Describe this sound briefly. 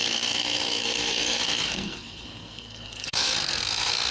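Handheld power tool running on steel formwork in stretches, stopping and starting several times.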